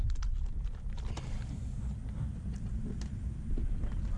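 Wind buffeting the microphone in a loud, uneven low rumble, with a few light clicks of fishing tackle (hook, bullet weight and a plastic worm) being handled.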